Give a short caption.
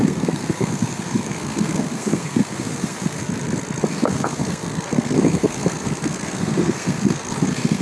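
Wind buffeting the microphone of a phone mounted on a moving bicycle, swelling and fading irregularly, with scattered clicks and rattles from the bike as it rolls over the paving.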